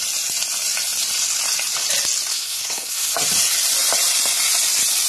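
Green chillies frying in hot oil in a kadai: a steady sizzle with a few faint clicks.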